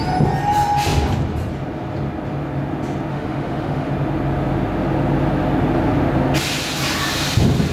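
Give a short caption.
Stockholm Metro C14 car standing at a station with its equipment humming steadily.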